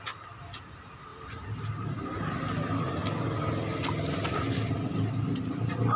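A vehicle engine running nearby, its low rumble swelling about two seconds in and then holding steady, with a few scattered sharp clicks over it.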